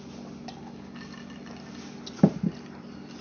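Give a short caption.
Tableware clinking and knocking during a meal: a fork on a plate and a cup handled and set down, in scattered short clicks.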